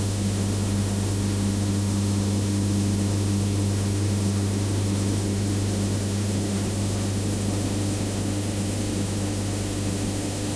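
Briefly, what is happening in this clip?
Steady electrical mains hum, a low buzz made of several evenly spaced steady tones, with a faint hiss over it.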